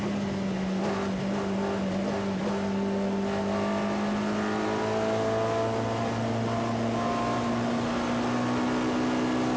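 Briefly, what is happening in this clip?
Ford Anglia race car's engine heard from inside the cabin at full throttle, revving high and climbing in pitch.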